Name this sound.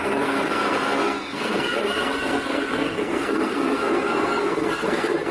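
toy car motor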